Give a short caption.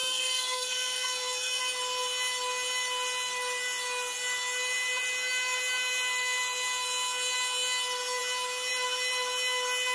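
Handheld power tool running steadily with a high, even whine.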